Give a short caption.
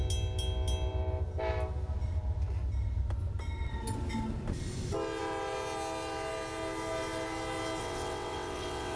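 Freight locomotive passing through a road crossing, its engine and wheels rumbling.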